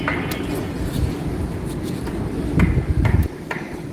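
Leaves being cut off a Malabar spinach vine: a few sharp snips and snaps of stems, with the leaves and stalk rustling and being handled, loudest about three seconds in.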